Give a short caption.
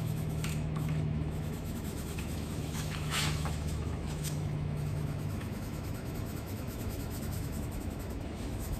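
Coloured pencil scratching and rubbing on paper, faint and continuous.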